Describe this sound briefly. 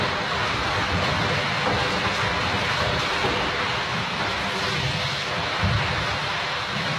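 Steady, loud rush of splashing water as a gorilla thrashes and spins in a plastic paddling pool.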